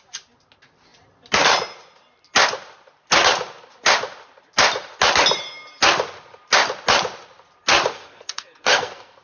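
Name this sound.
pistol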